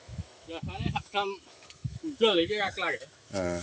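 Brief, indistinct talk from a person's voice in short bursts, with a few low thuds early on.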